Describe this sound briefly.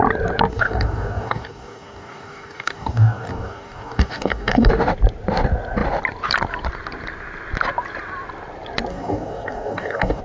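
Sound picked up by a camera held underwater: water gurgling and sloshing around it, broken by many irregular knocks and clicks.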